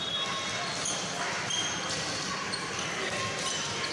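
Indoor basketball game in a large sports hall: brief high sneaker squeaks on the court floor over a steady din of voices and hall noise.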